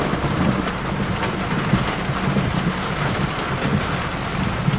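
Heavy rain pattering on a car's roof and windows, with a steady low rumble underneath.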